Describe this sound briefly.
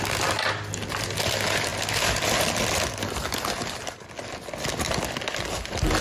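Paper wrapping crinkling and rustling as it is peeled open by hand from around a cooked brisket.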